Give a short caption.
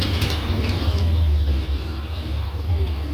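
Interior ride noise of an Iveco Urbanway city bus: a steady low drivetrain and road rumble with rattles and creaks from the cabin fittings.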